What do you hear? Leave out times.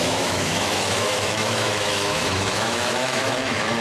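Several demolition derby compact cars' engines running and revving together, loud and steady, their pitch wavering up and down as the drivers work the throttle.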